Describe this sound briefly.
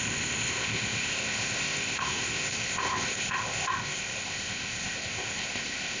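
Breaded donuts shallow-frying in oil in a frying pan, a steady sizzle.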